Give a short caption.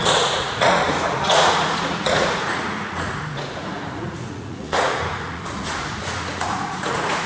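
Table tennis rally: the ball clicking off the paddles and the table in a quick, steady run of hits, with short pauses between points.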